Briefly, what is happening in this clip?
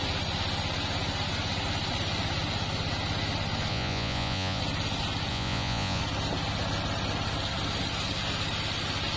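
Bandsaw mill sawing lengthwise through a sengon log: a steady low drone from the mill's drive with the hiss of the blade cutting, even all the way through.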